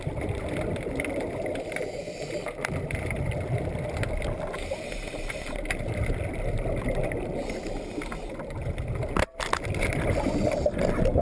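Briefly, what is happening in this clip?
Underwater sound through a camera housing.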